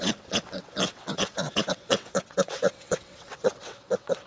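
Small pig grunting in quick, short grunts, about four a second.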